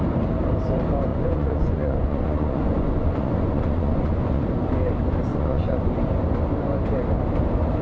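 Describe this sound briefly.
Steady engine and road noise inside a coach bus's cab while it cruises at highway speed, a constant low rumble with no breaks.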